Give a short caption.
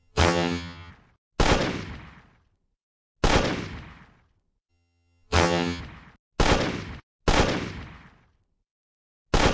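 Gunshots fired as single shots, eight in all at uneven intervals.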